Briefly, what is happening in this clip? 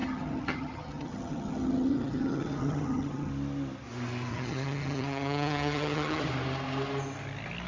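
A car engine accelerating hard.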